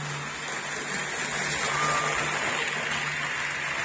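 HO-scale Mehano model train running past on the track, the rattle of its wheels on the rails swelling to its loudest about two seconds in and then easing, over a steady low hum.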